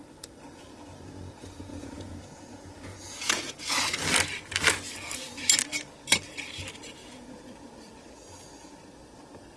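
Utility knife cutting printed cardboard along a metal ruler: a run of quick scraping strokes with sharp clicks, from about three and a half seconds in to about seven seconds, the loudest clicks near the end of the run.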